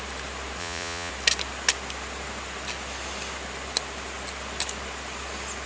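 A few small, sharp clicks of metal tweezers touching a smartphone's circuit board and frame, two close together about a second in and fainter ones later, over a steady low hum.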